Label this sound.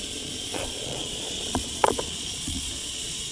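hiss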